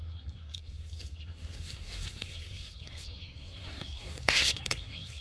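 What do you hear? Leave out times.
Calves sniffing and licking at a puppy through a fence: soft wet clicks and rustling.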